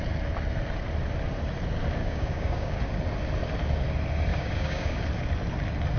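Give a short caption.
Steady low rumble of vehicles driving on a gravel road: engine and tyre noise.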